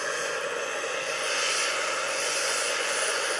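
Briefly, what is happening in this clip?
Radio-controlled scale model of an Aérospatiale Lama helicopter flying and hovering.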